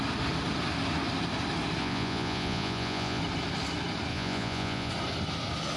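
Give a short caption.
Preet combine harvester running under load while harvesting standing maize.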